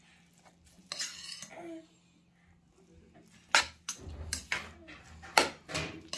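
A metal spoon mixing bibimbap in a metal bowl: irregular scraping and sharp clinks of the spoon against the bowl, loudest about three and a half seconds in and again near the end.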